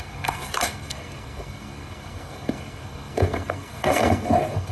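Handling noise of a hard eyeglass case and plastic glasses frames: a sharp click about a second in, then a cluster of clicks, knocks and rustling near the end.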